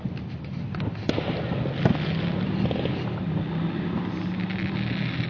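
Neighbourhood fireworks going off: sharp reports, two louder ones about one and two seconds in, among smaller pops, over a steady background rumble with a faint low hum.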